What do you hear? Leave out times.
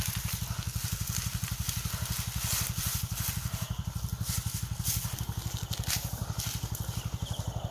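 A steady low chugging, like a small engine running.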